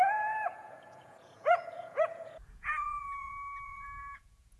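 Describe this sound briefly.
Coyotes howling.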